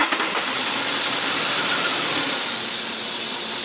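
1997 Ford Explorer's 4.0-litre single-overhead-cam V6 idling steadily with the hood open. The engine has a rough-idle random misfire caused by an EGR valve stuck open with carbon.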